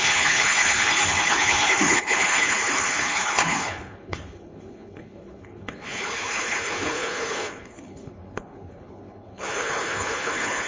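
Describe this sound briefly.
Smartbuy 12 V cordless drill running a 2 mm wood bit through a wooden batten with a steady whine, boring the hole easily.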